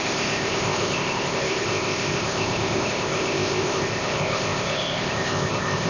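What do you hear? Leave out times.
Heavy-duty 10 hp pulverizer machine with cyclone attachment running steadily, a constant mechanical hum and whine over a dense rushing noise.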